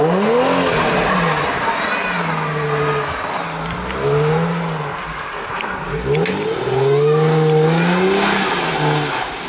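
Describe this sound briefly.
Infiniti G35 coupe's 3.5-litre V6 revving up and falling back again and again as the car spins its rear tyres and slides on snow.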